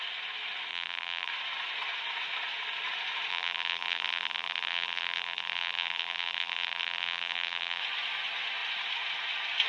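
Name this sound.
model locomotive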